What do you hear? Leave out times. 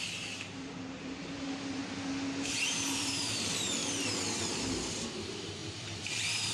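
Corded electric drill with a socket attachment spinning off the nuts on a scooter carburettor, in three short runs. Its motor whine drops in pitch during each run.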